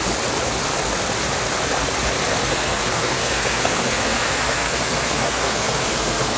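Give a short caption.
Water rushing steadily down a rocky stream channel and a small waterfall splashing into a pool.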